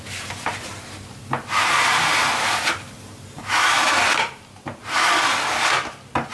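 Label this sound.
leather rubbing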